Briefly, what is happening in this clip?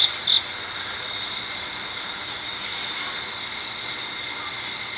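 Night insect chorus: a steady, high, ringing trill of crickets.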